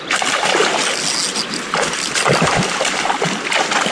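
A hooked fish thrashing and splashing at the water's surface as it is played in close to the bank, a run of irregular splashes that begins just after the start.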